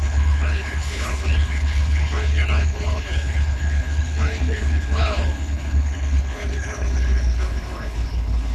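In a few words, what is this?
freight train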